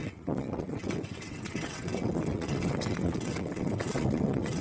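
Wind rushing over the microphone and tyres rolling on asphalt while riding a bicycle, with frequent small clicks and rattles from the bike.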